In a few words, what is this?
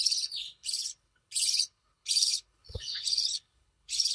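budgie chick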